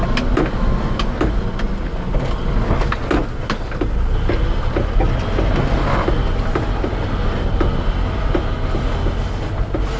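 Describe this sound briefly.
Inside the cab of a 1992 Daihatsu Hijet S83P mini truck on a rough trail: its 660cc carbureted three-cylinder engine running rough, with short knocks and clatters from the truck as it goes over bumps.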